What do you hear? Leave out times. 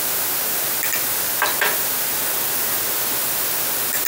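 Computer mouse buttons clicking, each click a quick press-and-release pair, in a few small groups over faint hiss.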